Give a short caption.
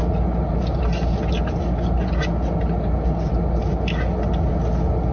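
Steady low hum of a car interior with the engine running, under scattered small clicks and rustles of people eating from plastic cups and food containers.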